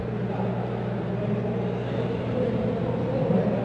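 Steady low hum and room noise, with no distinct mechanical events.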